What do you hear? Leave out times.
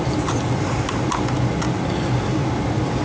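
Scattered light plastic clicks and taps as an HK Army Epic Speedfeed is handled and pressed onto an Empire Prophecy paintball loader.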